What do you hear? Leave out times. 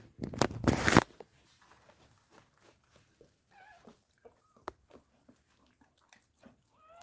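Labrador bitch licking and chewing wet and noisily at a newborn puppy and its birth sac.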